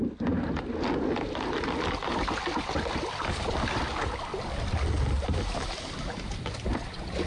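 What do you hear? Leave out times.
Paddling on a river: irregular paddle strokes and water lapping against the hull of a small paddled boat.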